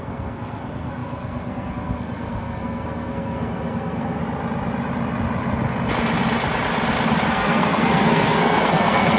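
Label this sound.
excavator engine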